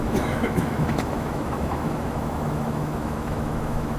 WHOA! i didnt know until just now that this recording started at 11:11 !!:!!
zoomh4npro
26 June 2018, ~11:00